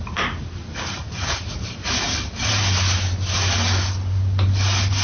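Foam sponge roller rolled back and forth through wet chalk-mineral paint on a flat wooden table top: faint, soft swishing strokes, about two or three a second, with a small click near the start.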